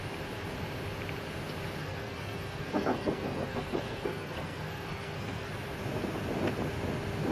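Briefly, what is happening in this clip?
Airbus A319 cockpit noise while taxiing on one engine.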